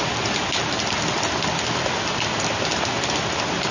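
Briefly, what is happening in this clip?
Rain falling on plant leaves: a steady hiss of rainfall with many distinct drops ticking sharply on the leaves.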